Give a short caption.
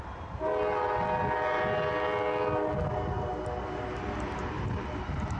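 Norfolk Southern freight locomotive's air horn sounding a chord.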